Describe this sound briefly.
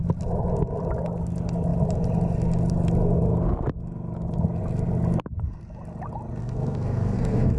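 Sound heard underwater through a submerged camera: a steady low motor hum, typical of a boat engine carried through the water, over muffled gurgling water noise, with a few sharp clicks.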